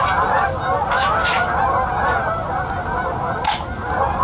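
A large flock of geese honking without a break, many calls overlapping. A single sharp click stands out a little before the end.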